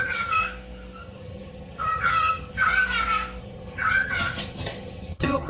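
A domestic cat meowing four times in short, high-pitched calls.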